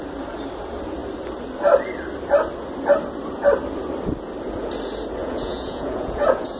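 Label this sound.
dog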